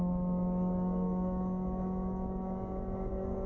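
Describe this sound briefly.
Integra race car's four-cylinder engine, heard from inside the cabin, pulling hard in one gear, its pitch slowly rising as the car gains speed.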